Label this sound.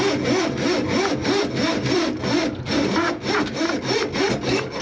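saw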